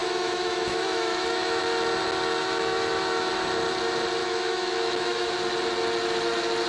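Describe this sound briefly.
Mini quadcopter's electric motors and propellers whining steadily in flight.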